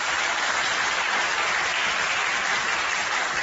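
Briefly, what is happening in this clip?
Audience applauding.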